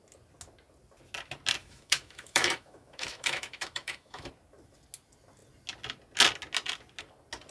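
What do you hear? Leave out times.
Plastic LEGO bricks and plates clicking and clattering as they are handled and snapped together, in irregular clusters of sharp clicks.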